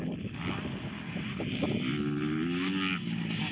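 Motocross dirt bike engine revving, its pitch climbing and dropping with the throttle and gear changes.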